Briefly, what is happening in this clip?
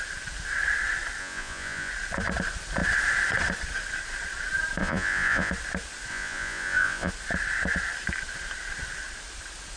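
Mountain bike rolling fast down a dirt forest trail: frequent knocks and rattles as it bounces over roots and bumps.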